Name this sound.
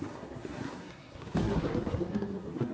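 thunderstorm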